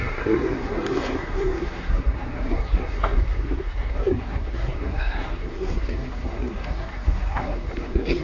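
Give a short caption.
A flock of pigeons cooing, many short throaty coos overlapping and repeating.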